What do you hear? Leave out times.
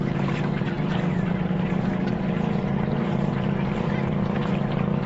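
A small wooden boat being paddled with a single wooden paddle, with faint water splashes from the strokes, over a steady low hum.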